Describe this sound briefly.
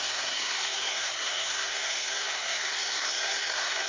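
Cordless Stihl battery hedge trimmer running steadily as its reciprocating blades cut down a bundle of ornamental grass.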